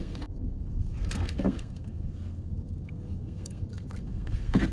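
Fishing gear being handled on a kayak: a few short clicks and rattles, over a steady low rumble.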